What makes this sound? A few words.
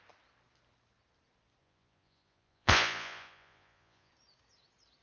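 gunshot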